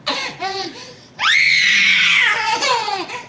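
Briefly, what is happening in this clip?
A baby laughing in three long fits of quick, pulsing laughter.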